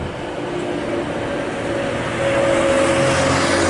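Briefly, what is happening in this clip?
Boeing 777-200ER's twin jet engines at take-off power as the airliner lifts off and climbs out, a steady rumbling jet noise with a few faint steady whine tones over it. It grows louder throughout.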